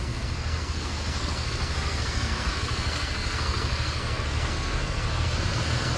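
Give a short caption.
Urban street ambience dominated by a steady low motor-vehicle engine rumble that grows gradually louder, over a hiss of traffic.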